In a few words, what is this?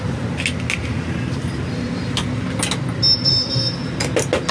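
metal parts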